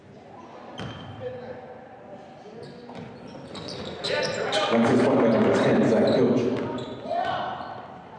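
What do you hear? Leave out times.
Basketball bouncing on a hardwood gym floor with sneakers squeaking, under the voices of players and a small crowd echoing in a large hall.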